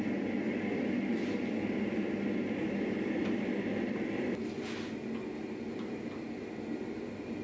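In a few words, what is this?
forge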